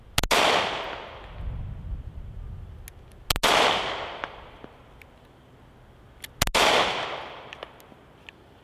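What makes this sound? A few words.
pistol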